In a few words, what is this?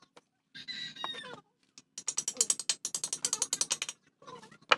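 ratchet wrench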